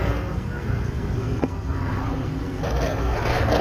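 A Limited Late Model dirt race car's V8 engine running steadily at low speed, heard from the camera mounted in the car. There is a single sharp click about one and a half seconds in.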